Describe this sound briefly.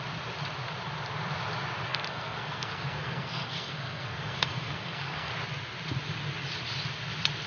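Steady outdoor background noise with scattered small clicks and rustles from hands wrapping a shock leader around braided line in an FG knot.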